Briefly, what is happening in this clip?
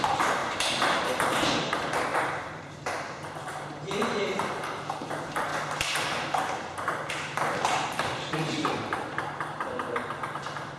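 Table tennis balls clicking off bats and tables in rallies, with hits from a neighbouring table running together into a near-continuous patter.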